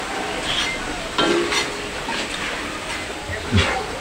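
Banana slices frying in hot oil in a wok: a faint, steady sizzle, with a few light clicks of the metal strainer spoon.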